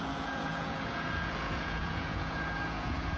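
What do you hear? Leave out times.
Marine Travelift boat hoist running its engine as it drives along carrying a sailboat, with its motion warning alarm beeping at a steady pace throughout.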